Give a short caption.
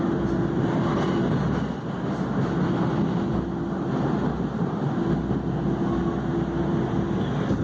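Inside a new MBTA Red Line 1900-series subway car running through a tunnel: steady rumble of wheels on rail.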